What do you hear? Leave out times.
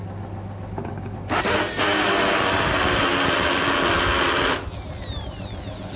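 Woodworking on a wooden boat hull: a quick run of sharp knocks on wood, a few single knocks.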